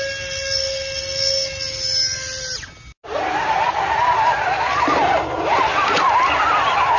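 Small electric motors of 1/10-scale RC crawlers whining. A steady whine lasts about three seconds, then after a brief break a whine wavers up and down in pitch as the truck is driven through mud.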